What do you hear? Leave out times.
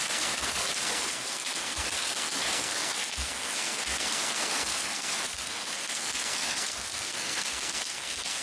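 Heavy typhoon rain pouring steadily onto a garden, gravel, paving stones and tiled roofs: a dense, even hiss.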